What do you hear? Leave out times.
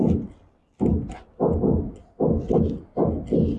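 A hand working a dry, crumbly mix of flour and curd into dough in a stainless steel bowl.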